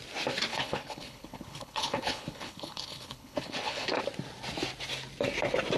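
Hands unpacking a smartphone's cardboard box: scattered rustles, light taps and scrapes as the inner tray and its paper sheet are handled and lifted out, in small clusters through the stretch.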